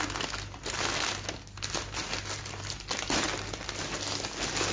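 Thin plastic carrier bag crinkling and rustling as hands open it and rummage inside, with one sharp snap about three seconds in.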